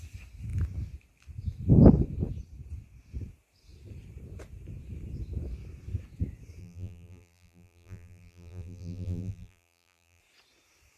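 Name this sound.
microphone rumble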